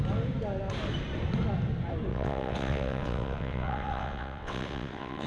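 Badminton rackets striking a shuttlecock with several sharp cracks, over background chatter and shoe noise echoing in a large sports hall.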